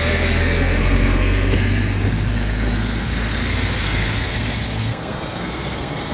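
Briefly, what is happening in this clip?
Road vehicles running, a low steady engine hum and rumble under road noise.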